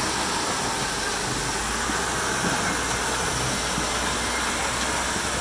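Steady rushing roar of a muddy flash-flood torrent pouring over rocks, with a deep rumble underneath.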